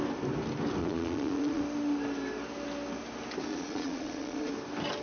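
Heavy diesel construction machinery running, with a steady whine on two pitches that comes and goes. A burst of rumbling noise comes about half a second to one and a half seconds in, and two sharp knocks follow later.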